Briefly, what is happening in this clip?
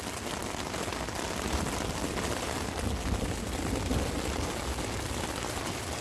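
Storm rain and wind on a tent's flysheet, heard from inside the tent: a steady rush of noise that swells and eases slightly, with a strong low rumble underneath.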